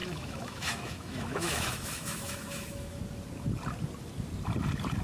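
Water splashing and streaming off a cast net as it is lifted and gathered out of shallow floodwater, loudest for a second or so near the middle. Wind buffets the microphone near the end.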